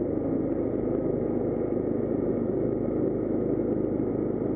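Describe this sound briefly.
Coleman CT200U mini bike's small single-cylinder engine running steadily under way.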